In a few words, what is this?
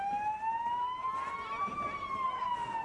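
siren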